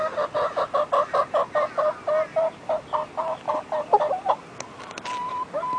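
Barred Rock hen clucking in a fast, even run of about four or five clucks a second, the cackle a hen gives after laying an egg, then slowing to a few softer single notes near the end. A few sharp clicks about four and a half seconds in.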